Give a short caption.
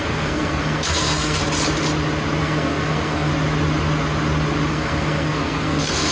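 A steady low appliance hum.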